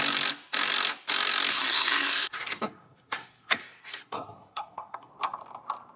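A cordless power driver runs in three bursts, the last about a second long, backing out bolts during engine removal from a scooter frame. Then a hand ratchet clicks in quick, uneven strokes.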